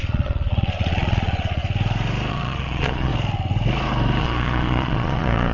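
Motorcycle engine pulling up a steep, rough dirt track, its note climbing over a few seconds and dropping off near the end.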